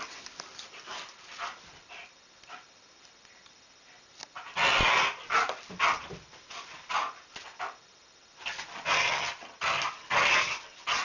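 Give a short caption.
A whippet and a greyhound playing rough over a toy, making short, irregular dog noises.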